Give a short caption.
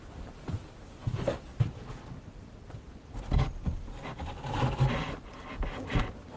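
A plywood panel being handled and fitted into a wooden door opening: wood knocking against wood.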